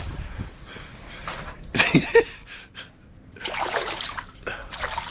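A hooked bass splashing at the water's surface in short bursts, about two seconds in and again around four seconds in.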